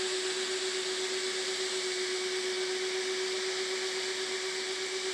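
Vacuum motor of an upholstery extraction cleaner running steadily while the hose wand is drawn across wet sofa fabric: an even suction hiss over a constant hum.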